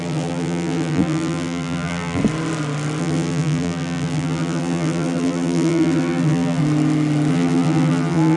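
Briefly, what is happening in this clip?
Half-track snow rail's motor running as it is driven over snow, a steady hum whose pitch wavers as it turns.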